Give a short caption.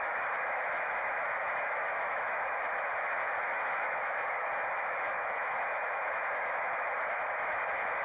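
Steady, even hiss of static from an analog FPV video link's audio channel, which carries the onboard camera's microphone; no motor or propeller sound stands out.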